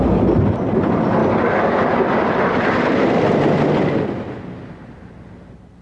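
Roller coaster train rumbling along its wooden track, loud for about four seconds, then fading away.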